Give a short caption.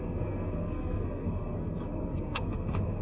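Steady low hum of a car's idling engine, heard from inside the cabin.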